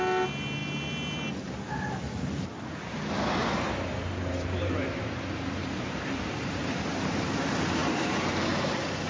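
Car horns honking as a car pulls into traffic: one horn held for about a second and a higher one for about two. Then street traffic noise follows, with cars passing about three and a half and seven and a half seconds in.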